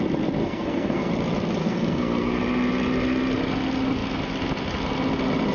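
Classic Vespa scooter's two-stroke single-cylinder engine running on the move, mixed with wind rushing over the handlebar-mounted camera's microphone. From about two seconds in, the engine note holds steady.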